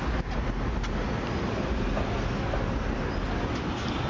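Steady low rumble of road traffic outdoors, with a few faint clicks.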